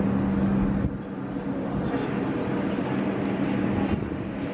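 Metro train standing at the platform with its doors open, its equipment giving a steady low hum.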